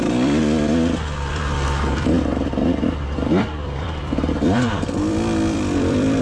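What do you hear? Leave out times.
KTM dirt bike engine revving, its pitch climbing and falling as the throttle is worked up a steep dirt hill.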